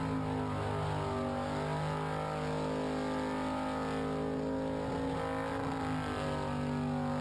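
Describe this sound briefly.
A burnout car's engine held at high, steady revs while its rear tyres spin and smoke, with the revs dipping briefly now and then and climbing straight back.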